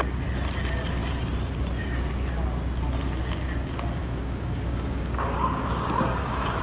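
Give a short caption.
Steady low engine hum running throughout.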